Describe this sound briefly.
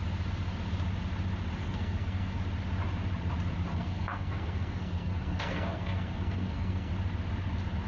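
Diesel engine of a Liebherr 954 long reach demolition excavator running steadily at a distance.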